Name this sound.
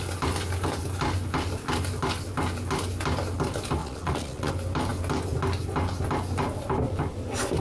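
whisk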